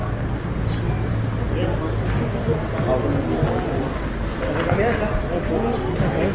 Le, Av. du Grand Port, Aix-les-Bains, France - Boulistes
Les joueurs de pétanque sous les platanes au Grand Port. ça roule ça s'entrechoque ça discute de la partie...